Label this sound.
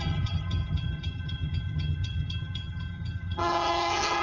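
train horn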